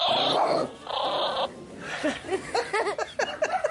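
Small dog growling and barking hard at an unfamiliar toy, two rough outbursts in the first second and a half, then a quick run of short yips and whines that rise and fall in pitch.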